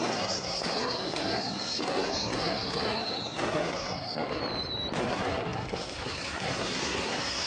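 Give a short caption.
Many fireworks going off at once: a dense run of bangs and crackles, over which one whistling firework after another sounds, each whistle falling in pitch.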